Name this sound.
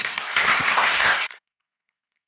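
applause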